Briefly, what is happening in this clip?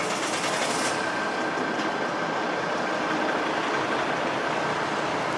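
Twin-engine jet airliner on landing approach.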